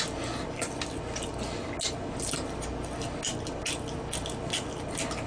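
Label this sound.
clicks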